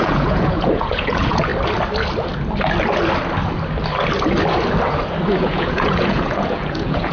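Stand-up paddleboard paddle strokes in calm canal water: the blade dipping and pulling, with splashes and drips at irregular intervals over a low wash of water along the board.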